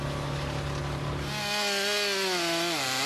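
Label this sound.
chainsaw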